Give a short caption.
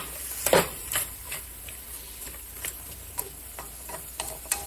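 Sliced bitter melon stir-frying in a nonstick pan: a faint steady sizzle with irregular clicks and taps of wooden chopsticks against the pan.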